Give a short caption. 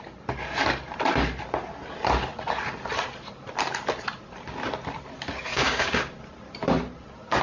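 A small cardboard toy box being opened by hand, its flaps pulled apart and its contents handled. Cardboard, a paper instruction sheet and plastic bags of building bricks make a string of irregular sharp crackles and taps with rustling between them.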